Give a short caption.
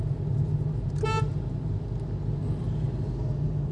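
Steady low road and engine rumble inside the cabin of a Hyundai Grand i10 Nios driving on a city road.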